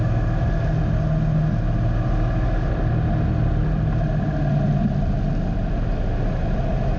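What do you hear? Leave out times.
2015 Harley-Davidson Dyna Low Rider's air-cooled Twin Cam 103 V-twin running hard on track. Its pitch rises and falls several times as the rider works the throttle through corners and a straight.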